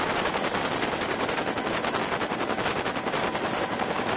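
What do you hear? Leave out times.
Bell UH-1 "Huey" helicopter in steady cruise flight, heard from inside the cabin: the rapid, continuous beat of its two-bladed main rotor with a steady turbine whine over it.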